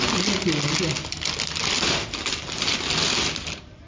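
Plastic packaging crinkling and rustling as clothes are pulled out of a bag and handled, stopping just before the end. A brief voice is heard in the first second.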